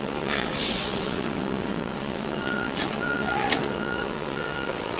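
A vehicle's backup alarm beeping four times, evenly about half a second apart, in the second half, over a steady mechanical hum. Two sharp clicks come among the beeps.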